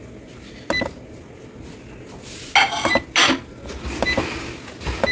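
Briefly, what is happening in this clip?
Buttons on an Epson WF-2850 printer's control panel pressed one after another, giving short clicks and brief beeps.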